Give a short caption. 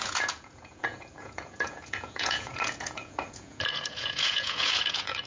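Glass marbles rolling down carved wooden wavy-groove tracks, rattling continuously along the wood with many sharp glassy clinks as they knock into one another.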